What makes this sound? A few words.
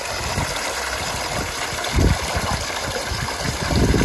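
water splashing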